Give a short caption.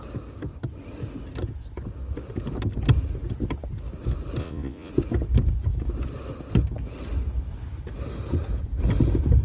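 Scattered clicks, knocks and low rumbles as hands work the zip-tied clutch pedal return spring into place on a VW Golf Mk4's clutch pedal assembly, with plastic and metal parts knocking together.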